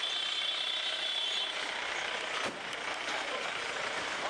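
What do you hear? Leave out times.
Cars and SUVs running as they move slowly through a crowded street, with people's voices around them.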